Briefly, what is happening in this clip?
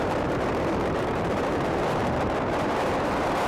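Loud, steady rush of freefall wind buffeting the microphone of a skydiver's helmet camera.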